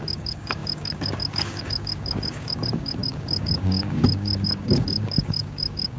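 An insect chirping in a steady, fast rhythm of short high chirps, about seven a second. A faint low hum and a few soft clicks sit underneath.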